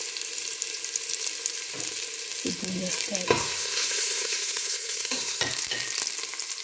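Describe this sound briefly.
Garlic, ginger and chopped onion sizzling in hot oil in a stainless steel pot.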